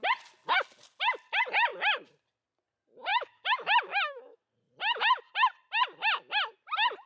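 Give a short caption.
Puppies yapping.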